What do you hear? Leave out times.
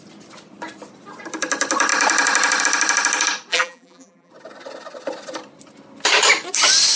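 Wooden mallet knocking glued dowels into a pine table base.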